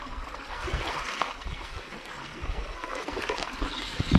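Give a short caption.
Waterside ambience.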